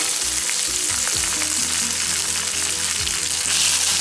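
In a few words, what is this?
frying pasta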